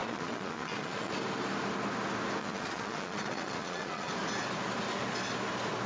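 Restaurant kitchen noise: a steady hum and rush, such as exhaust-hood fans, with a few light clicks of utensils.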